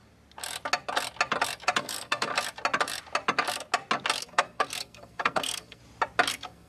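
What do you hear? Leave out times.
Socket ratchet clicking as its handle is swung back and forth to tighten a bolt on a steering-box frame brace.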